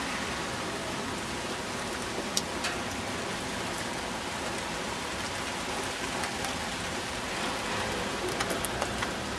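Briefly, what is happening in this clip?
Steady rain falling, an even hiss.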